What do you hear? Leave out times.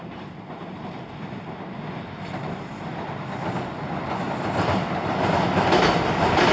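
Nankai Koya Line electric commuter train running across a steel girder railway bridge, its rumble growing steadily louder as it approaches.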